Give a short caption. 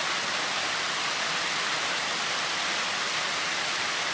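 A mountain stream rushing and splashing over rock slabs in small cascades, a steady hiss of moving water.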